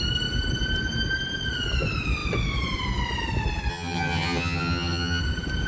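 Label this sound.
siren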